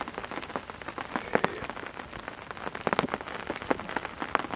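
Very light rain shower: faint, scattered raindrops falling as irregular ticks.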